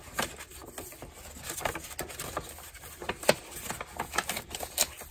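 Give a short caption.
Paper and cardstock of a handmade journal's fold-out page being folded closed by hand: irregular soft taps, rustles and creasing clicks.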